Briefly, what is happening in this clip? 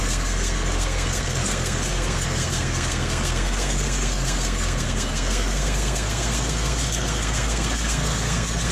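Tractor engine running steadily while it pulls and drives a SIPMA PS 1312 Power Cut baler through the PTO shaft during hay baling.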